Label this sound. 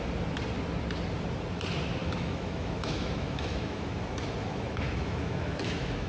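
footsteps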